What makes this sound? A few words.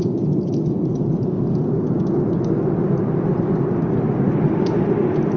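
wind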